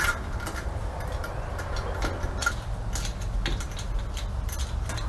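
Scattered light metal clicks and taps as parts are handled and loosened by hand on top of a supercharged V8 engine.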